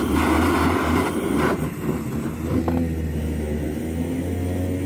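Handheld gas blowtorch flame hissing steadily while it heats scissor blades to disinfect them. The noise drops off about one and a half seconds in, leaving a lower hum.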